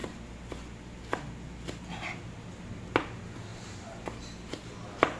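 Kitchen knife chopping tomatoes on a plastic cutting board: uneven sharp taps of the blade on the board, about one every half second to a second, the loudest about three seconds in and just after five seconds in.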